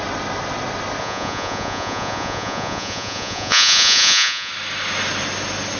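NORTE VS 500 Speed vertical machining center running with a steady hum. About three and a half seconds in, a click is followed by a loud hiss of compressed air lasting under a second that cuts off suddenly.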